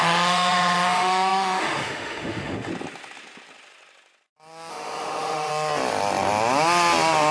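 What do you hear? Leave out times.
Two-stroke chainsaw with a 28-inch bar running at full throttle while bucking logs, its engine pitch dipping as the chain loads up in the cut and rising again as it frees.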